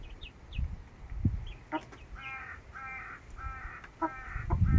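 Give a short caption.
Hen and chicks calling while feeding.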